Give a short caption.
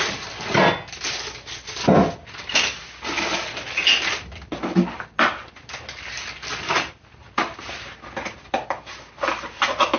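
Plastic bags crinkling and loose metal antenna hardware clinking as parts are handled and set down.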